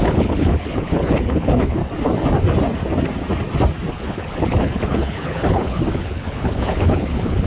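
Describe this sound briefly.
Strong storm wind gusting against the microphone, a loud rushing noise that swells and buffets without letting up.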